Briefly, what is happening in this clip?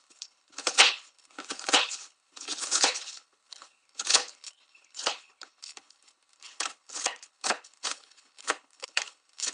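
Kitchen knife cutting an onion on a clear plastic cutting board.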